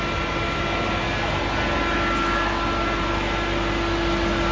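Steady machinery hum of a factory hall, with a low steady tone and a higher steady whine over a constant rush of noise.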